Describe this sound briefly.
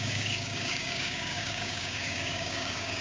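Metro-North commuter train standing at the platform.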